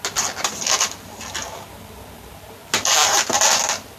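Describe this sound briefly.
Marker pen drawing on an inflated latex balloon, with the balloons rubbing in the hands.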